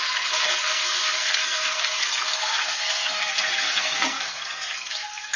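A Crane 3.5-gallon-per-flush toilet flushing with its water supply shut off: water rushes steadily out of the tank into the bowl and tapers off near the end, with no refill, as the tank empties.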